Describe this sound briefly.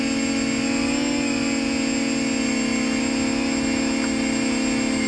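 Versacopter 280 quadcopter's motors and propellers whining steadily in flight, heard up close from the onboard camera, the pitch wavering a little as the throttle changes.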